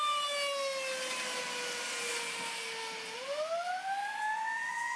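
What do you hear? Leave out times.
Fire truck siren wailing on an emergency run.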